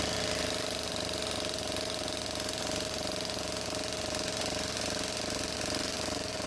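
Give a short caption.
Corded electric mini breaker (demolition hammer) hammering without pause as it breaks up the asphalt road surface, over a steady motor whine.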